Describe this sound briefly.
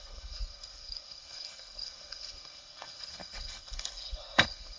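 A folding camp chair being handled and set up.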